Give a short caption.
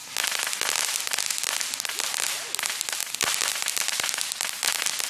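Ground fountain firework spraying sparks with rapid, dense crackling and popping.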